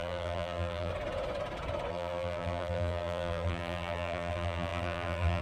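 Toy remote-control excavator running, a steady rough mechanical hum with no breaks.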